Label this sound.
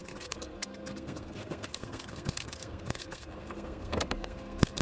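MIG welder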